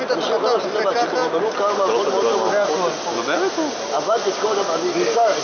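Several people talking close by, with a steady high hiss setting in about two seconds in and continuing.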